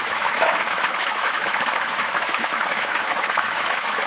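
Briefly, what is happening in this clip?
Steady rushing of shallow water running along an earth channel.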